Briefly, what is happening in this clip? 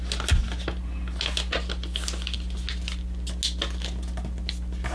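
A square sheet of paper being folded and creased by hand: irregular crinkling and crackling of the paper.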